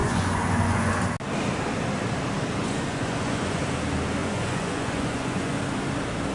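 Low rumble and hum until an abrupt cut about one and a half seconds in, then the steady wash of road traffic at an airport curbside with a faint low hum.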